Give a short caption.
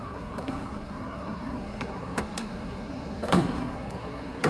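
Cross trainer parts being handled during reassembly: a few light clicks.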